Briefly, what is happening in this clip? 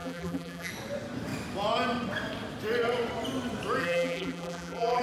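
Voices calling out in a large gym during a wrestling bout.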